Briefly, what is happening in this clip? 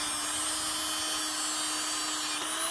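Handheld grinder with a small metal cut-off wheel slicing through a metal RC boat flex cable held in a vise: a steady high whine over the rasp of the cut.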